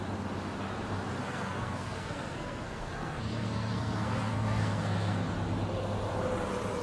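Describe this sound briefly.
Highway traffic.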